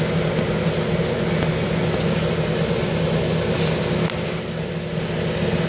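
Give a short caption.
Steady low mechanical hum of running aquarium equipment.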